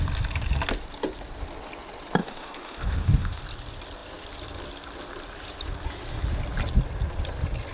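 Garden-hose water running through a Bunch O Balloons filler and trickling into a cooler of water as the bundle of water balloons fills, with some low rumble on the microphone at times.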